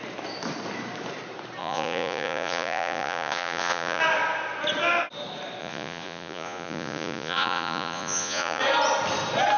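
Live sound of a basketball game in a gym: a ball bouncing on the hardwood court amid players' shouting voices, which rise about one and a half seconds in and again near the end, with a brief sudden dropout midway.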